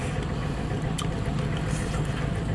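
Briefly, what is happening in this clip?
Crisp clicks and crunches of crispy fried meat being torn apart and chewed, over a steady low hum.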